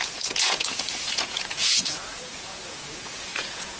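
Foil Pokémon booster-pack wrapper crinkling and rustling as the freshly torn pack is pulled apart and the cards are slid out. It comes in a few short bursts in the first two seconds, the loudest a little over half a second in, then dies down.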